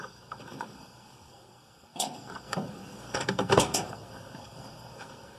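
Scattered small clicks and scrapes of a screw being fitted by hand into the plastic housing of a washing-machine drain pump, with one click a little after one and a half seconds in and a quick run of clicks a second or so later.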